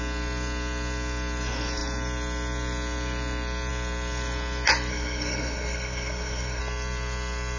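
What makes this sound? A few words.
mains hum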